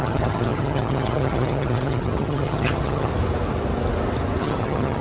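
City street ambience: a steady low rumble of traffic, with a couple of faint clicks about two and a half and four and a half seconds in.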